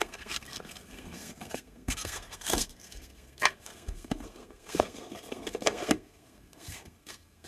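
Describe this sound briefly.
Handling noises from a metal lens hood, a cardboard box and a clear plastic lens case on a desk.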